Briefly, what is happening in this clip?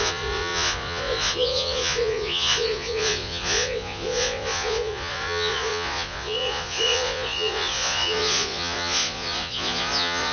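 Small electric motor of a miniature model tractor whining steadily as it spins a belt-driven grinding wheel.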